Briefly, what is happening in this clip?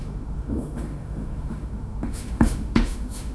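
Chalk writing on a chalkboard: irregular short scratches and taps as a formula is written stroke by stroke, with brief pauses between strokes.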